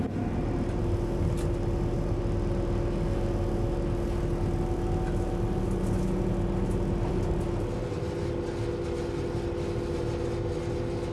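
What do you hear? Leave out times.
Freight train running, with steady rumbling and rattling of its wagons on the rails. Later this changes to a steadier electric hum with a few held tones from the Eurosprinter class 120 electric locomotive, heard from inside its cab.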